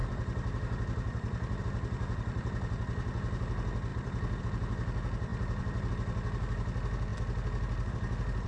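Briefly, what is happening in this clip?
Quad bike engine idling steadily, with an even, rapid low pulse.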